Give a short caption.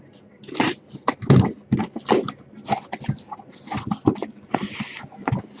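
Cardboard case being cut open and handled: a utility blade scraping along packing tape, cardboard flaps rustling and the box knocking on the table, in irregular bursts.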